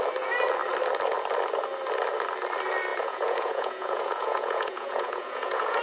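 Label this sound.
voice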